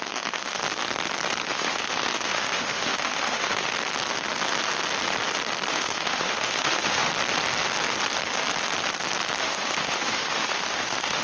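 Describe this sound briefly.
Steady rain pattering on the forest and trail, an even hiss of drops.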